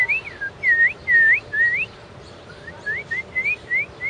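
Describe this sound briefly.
A songbird singing two phrases of clear whistled notes.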